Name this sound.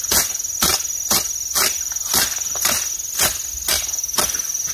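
hoe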